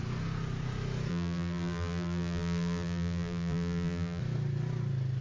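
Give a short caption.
ATV engine running steadily at low trail speed, its pitch wavering gently as the throttle changes.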